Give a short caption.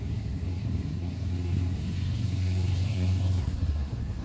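A police escort motorcycle and a car drive up slowly with their engines running.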